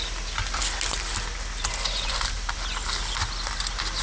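Scattered light clicks and taps, a few a second, from a small dog moving about on a plastic sheet: its claws on the surface and the tape measure it noses at.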